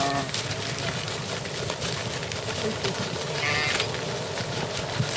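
Wildebeest herd calling as it runs: a short pitched call at the start and a higher call about four seconds in, over scattered clicks.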